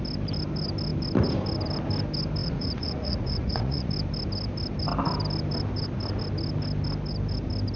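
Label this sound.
cricket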